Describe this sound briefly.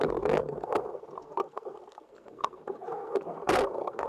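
Muffled underwater noise heard through a camera's waterproof housing: water rushing and sloshing as a diver moves. Sharp knocks and clicks come throughout.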